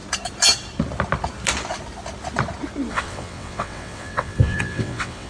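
Irregular clicks and knocks as a holy water sprinkler is lifted from its bucket and shaken in blessing, the sharpest about a half and one and a half seconds in and a heavier thump about four and a half seconds in.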